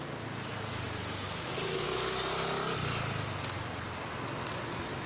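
Street traffic noise, with a motor vehicle passing close and growing louder for about a second, one and a half seconds in, then fading.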